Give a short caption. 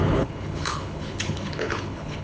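Raw carrot sticks being bitten and chewed.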